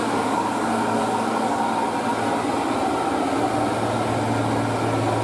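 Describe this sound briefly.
Diesel engine of a loaded Hino 500 dump truck labouring up a steep grade.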